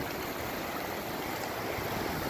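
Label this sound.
stream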